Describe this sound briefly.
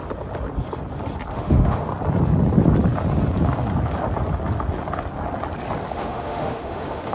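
Surly Ice Cream Truck fat bike rolling along a sandy, leaf-covered dirt trail, its wide tyres crunching over the ground, with wind buffeting the microphone.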